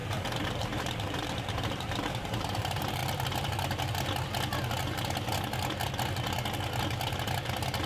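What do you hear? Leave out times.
Lifted mud truck's engine running low.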